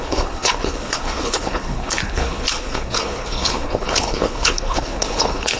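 Close-miked chewing of a mouthful of braised pork belly, with wet lip-smacking clicks about two a second.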